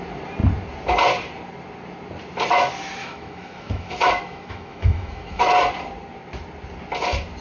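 Sharp breaths pushed out on each rep of a seated overhead press, about one every one and a half seconds, four in all. Between them the loaded barbell and its weight plates give low knocks and rattles.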